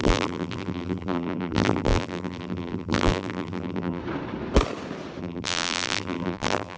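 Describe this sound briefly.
Consumer firework cakes firing.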